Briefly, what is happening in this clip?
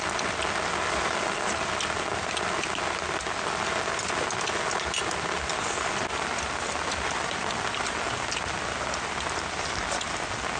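Steady rain falling, a constant hiss with many small sharp drop ticks.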